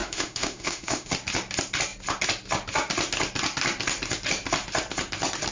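A deck of tarot cards being shuffled by hand: a rapid, even run of card-on-card clicks, about six or seven a second.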